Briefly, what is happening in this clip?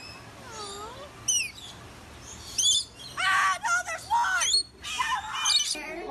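Short high chirps and a few falling whistled calls from a rainbow lorikeet perched on a hand.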